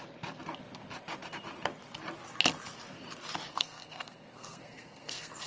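Bone folder rubbing and scraping along a folded paper bag, pressing a glued flap flat, with hands sliding over the paper. Scattered light taps and clicks, the sharpest nearly two and a half seconds in.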